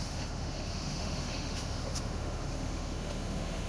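Bus engine idling close by, a steady low rumble.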